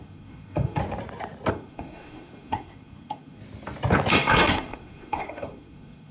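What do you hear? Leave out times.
Handling noise from a replica lightsaber hilt being worked by hand: scattered clicks and knocks.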